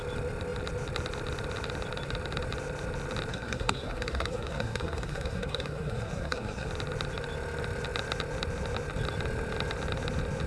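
Motorcycle engine running at a steady cruise, heard through a bike-mounted camera, with low rumbling wind noise and frequent small rattling clicks from the mount.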